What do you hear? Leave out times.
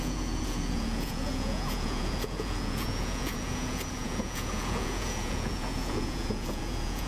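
Concrete mixer truck's engine running steadily as wet concrete is fed down its chute into strauss pile holes.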